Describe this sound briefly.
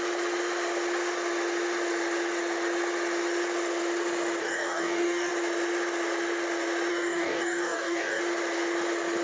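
Electric mixer with twin beaters running at one steady speed, beating margarine, sugar and egg yolks for a cake batter: a constant motor whine with one strong, even hum.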